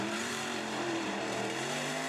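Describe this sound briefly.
Monster truck engine revving hard while the truck spins donuts in dirt.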